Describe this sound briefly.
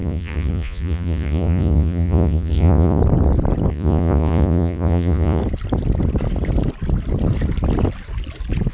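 Water sloshing and lapping against the side of a moving wooden boat, with wind rumbling on the microphone; the level rises and falls unevenly.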